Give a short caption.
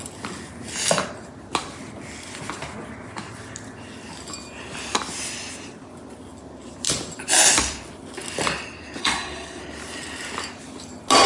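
Rolling pin working pizza dough on a stone countertop.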